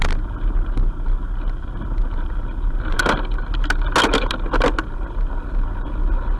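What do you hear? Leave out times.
Steady low rumble and rattle of a two-wheeler riding over a bumpy dirt trail, picked up through a camera fixed on the handlebars, with sharp knocks and clatters from bumps at irregular moments throughout.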